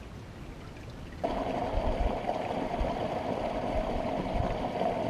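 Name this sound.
trickling water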